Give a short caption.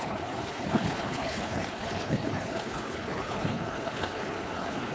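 Wind buffeting the microphone over open water.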